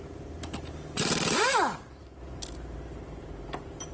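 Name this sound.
impact wrench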